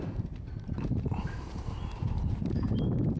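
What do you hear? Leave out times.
Hoofbeats of a horse loping on soft arena dirt.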